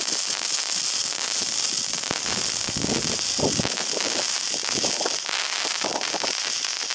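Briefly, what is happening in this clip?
Wire-feed welding arc laying a fillet weld between a steel plate and a square steel tube.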